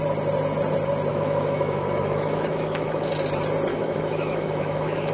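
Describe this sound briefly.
Diesel engines of a standing tractor and a JCB 3DX backhoe loader running steadily.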